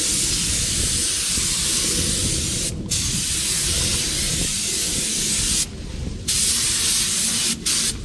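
Paint spray gun hissing as it sprays the bumper in long passes, with short breaks where the trigger is let off and a stop near the end. A low rumble runs underneath.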